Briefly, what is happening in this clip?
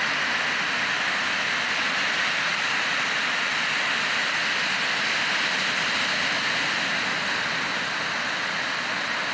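Ocean surf breaking and washing onto the beach: a steady, continuous rushing hiss of waves.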